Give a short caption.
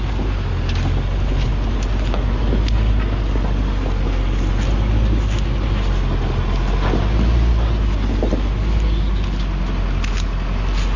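Heavily loaded Hoa Mai logging truck's diesel engine running at low revs as the truck crawls along, a steady low rumble with scattered clanks and knocks throughout.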